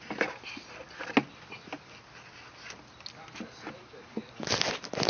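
Camaro's stock plastic air intake tube being twisted and worked loose from the throttle body by hand: scattered clicks and rustles of plastic and rubber, with a denser burst of scraping and rattling about four and a half seconds in.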